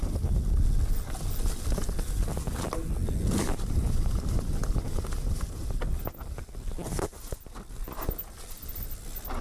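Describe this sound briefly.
Electric mountain bike descending a dirt forest trail: tyres rumbling over the ground and wind buffeting the microphone, with frequent short clicks and rattles from the bike over bumps.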